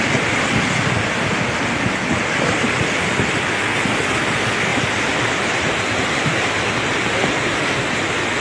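Steady roar of a muddy flash flood rushing past, a mountain stream swollen into a torrent by days of continuous rain.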